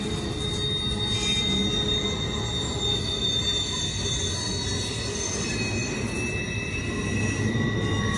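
Double-stack intermodal freight train rolling past at a steady pace: a continuous rumble from the container cars, with high-pitched wheel squeal held over it.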